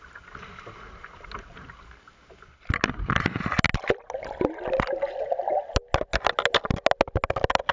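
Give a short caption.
Kayak paddling on open water.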